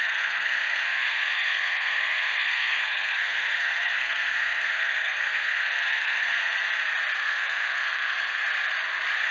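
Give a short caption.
Electric motor and gear drivetrain of a 1:32-scale Orlandoo Hunter RC crawler whining steadily, the pitch rising and falling several times with the throttle, over a rattle from the tyres on gravel.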